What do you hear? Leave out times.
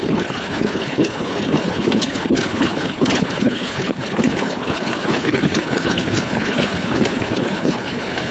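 Sherco 300 SE two-stroke dirt-bike engine running steadily while riding a rocky trail, with frequent short knocks and rattles from the bike and some wind noise on the microphone.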